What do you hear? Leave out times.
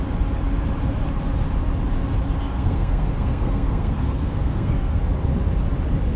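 Steady city street noise: an even low rumble, with a faint steady hum like an idling engine running through it.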